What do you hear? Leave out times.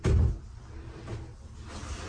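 Several knocks and thumps.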